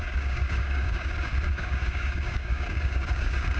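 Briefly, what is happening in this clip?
Cruiser motorcycle riding steadily at road speed.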